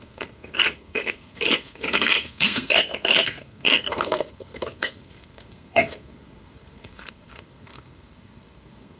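Plastic strawberry-shaped shaker bottle shaken and squeezed over slime, its glitter pouring out in a run of crisp, crackly shakes, loudest in the middle. A single sharp click follows about five and a half seconds in.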